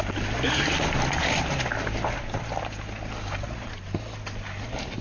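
Suzuki Jimny 4x4 driving past on a stony, muddy lane, its engine running and its tyres crunching over stones, loudest about half a second in and fading as it pulls away. A brief whoop of a voice at the very start.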